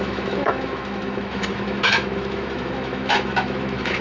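Three sharp clicks and knocks of small hard objects being handled and set down, over a steady background hum.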